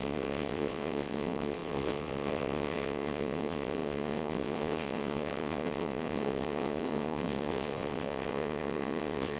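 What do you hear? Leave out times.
Steam-hauled train of old-type passenger coaches passing.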